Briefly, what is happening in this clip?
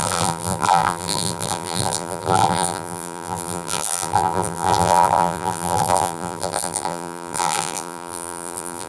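Hands handling a die-cast and plastic robot action figure: irregular clicks, taps and short rattles as its arms are moved and its blade parts are fitted.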